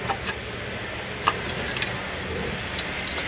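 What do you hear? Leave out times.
A few light clicks and knocks as the valve cover is lifted off a Toyota 1GR-FE V6's cylinder head and handled.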